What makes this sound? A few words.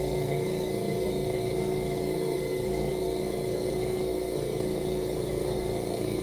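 air compressor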